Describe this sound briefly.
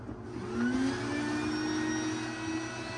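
Two sharp knocks.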